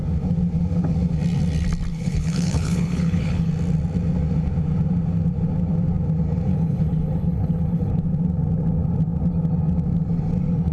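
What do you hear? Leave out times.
Steady low rumble of riding a bicycle with an action camera: wind on the microphone and road vibration, with car traffic passing alongside.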